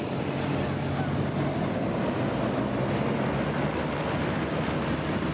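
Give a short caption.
Hovercraft running.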